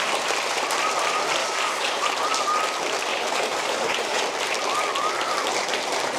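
Auditorium audience applauding, a steady dense clapping.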